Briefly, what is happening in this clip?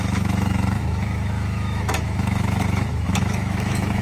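Worky Quad WX15 skid steer loader's small engine running steadily under load, with scattered clanks and knocks from the working machine.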